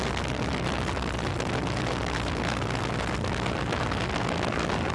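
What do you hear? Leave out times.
Wind buffeting the microphone of a moving motorcycle, a steady rushing rumble with the ride underneath.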